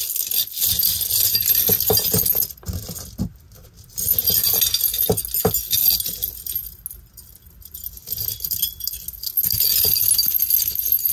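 Tangled metal necklace chains and pendants jangling and clinking as they are pulled apart by hand, in three bouts of a few seconds each.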